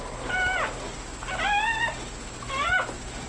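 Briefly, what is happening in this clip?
Three-week-old puppies crying while they nurse on their mother.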